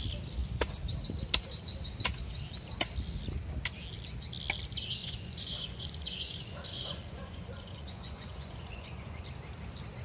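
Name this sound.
hoe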